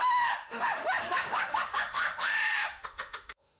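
A man laughing hard and loudly in rapid, pitched bursts, breaking off abruptly near the end.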